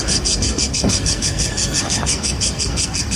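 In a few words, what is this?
insect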